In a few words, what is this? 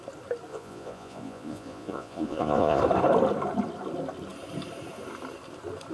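scuba bubbles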